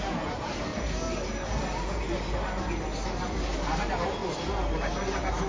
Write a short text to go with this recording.
walking along, recorded with a zoom h2